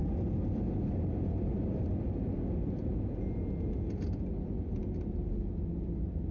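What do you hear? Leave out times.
Airliner jet engine noise heard from inside the cabin while on the ground.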